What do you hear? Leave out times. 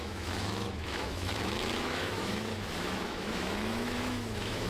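Several half-ton pickup truck engines in a demolition derby revving up and down together under load over a steady low exhaust rumble.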